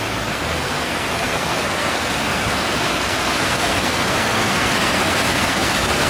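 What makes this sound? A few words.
river rapids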